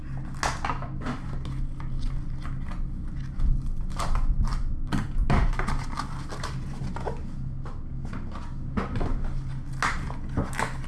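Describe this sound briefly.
Trading cards and hard plastic card holders being handled and set down on a glass counter: scattered clicks and taps with intermittent crinkling of plastic, a few sharper clicks standing out.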